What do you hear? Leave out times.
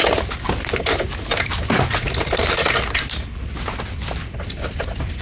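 Wrenches clinking and scraping on the cylinder of a Lycoming O-320 aircraft engine as a spark plug is loosened and pulled.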